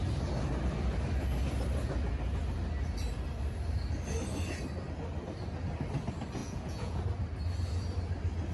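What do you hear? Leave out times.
Covered hopper cars of a freight grain train rolling past, a steady rumble of steel wheels on the rails with brief high-pitched wheel squeals a few times.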